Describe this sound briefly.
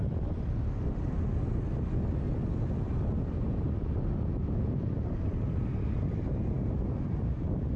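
Steady rush of wind and road noise with the low running of a Honda motor scooter under way at street speed, with traffic around.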